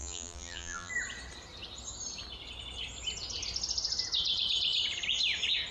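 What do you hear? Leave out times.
Songbirds singing.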